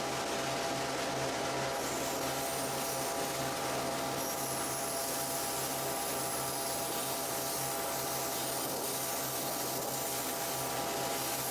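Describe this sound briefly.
Diesel locomotive running along the line, heard from on board: a loud, steady engine drone with several held tones over the noise of wheels rolling on the track.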